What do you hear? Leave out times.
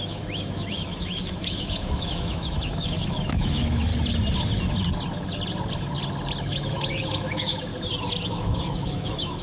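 Mixed wild birdsong: many birds chirping and twittering throughout.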